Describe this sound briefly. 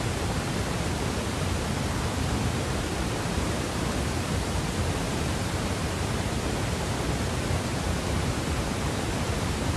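Steady, even hiss like static, unchanging throughout, with no other sound standing out of it.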